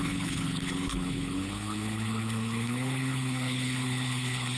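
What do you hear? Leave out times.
Yamaha Wave Blaster 701 jet ski's two-stroke twin engine running under way.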